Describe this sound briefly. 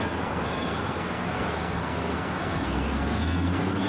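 A large engine running steadily, its low hum shifting up and down in pitch, under a constant roar.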